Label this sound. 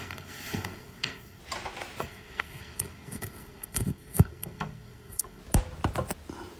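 clicks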